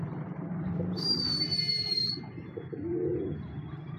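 A single high whistle about a second in, held for about a second and sliding slightly down in pitch, then a soft low pigeon coo near the end.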